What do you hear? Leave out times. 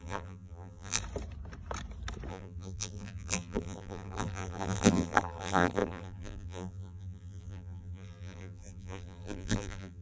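Scattered clicks, taps and rustles of hands handling plastic wire connectors and wiring around a ride-on toy's sealed lead-acid battery.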